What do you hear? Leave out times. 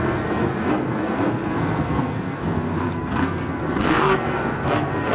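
Captain's Curse monster truck's supercharged V8 engine revving and running hard, with the pitch rising and falling.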